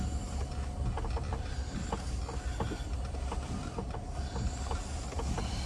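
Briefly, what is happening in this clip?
Inside the cabin of a Range Rover Velar 3.0 V6 climbing a rough dirt track under steady power: a low, steady rumble from the vehicle, with frequent small knocks and rattles as it goes over the bumps.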